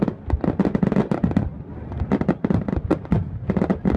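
Aerial fireworks shells bursting in quick, irregular succession, several sharp bangs a second.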